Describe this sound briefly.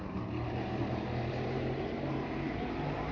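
A SMART modified race car running qualifying laps alone on a short oval.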